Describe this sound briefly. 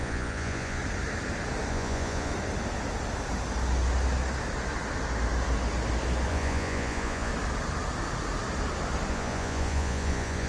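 Steady road traffic, with cars driving past close by on a busy bridge road. A low rumble swells now and then as vehicles go by.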